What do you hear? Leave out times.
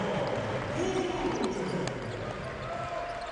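Basketball arena ambience: indistinct voices over steady crowd noise, with a ball bouncing on the court.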